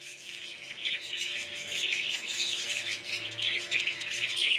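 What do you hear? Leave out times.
Budgerigars chirping and warbling in rapid, continuous chatter.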